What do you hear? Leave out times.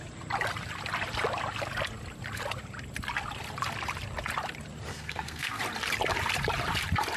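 Hands scooping and groping in muddy water, with many small splashes, slops and trickles.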